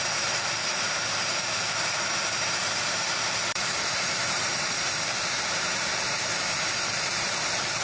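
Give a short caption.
Steady jet turbine noise on an airfield flight line.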